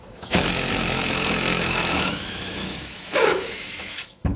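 Cordless DeWalt 20V impact driver hammering at a rusted bolt through the truck's wooden bed planks to back it out. It starts about half a second in, runs for about three and a half seconds with a brief louder sound near the end, then stops.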